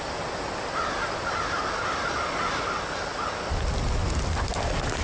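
A bird calls several times over a steady outdoor hiss. About three and a half seconds in, this gives way to a louder low rumble with sharp crackling from wood fire burning in a metal twig stove.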